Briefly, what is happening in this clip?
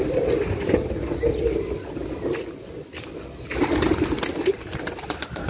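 Domestic pigeons cooing in low, repeated murmurs, with wind rumbling on the microphone.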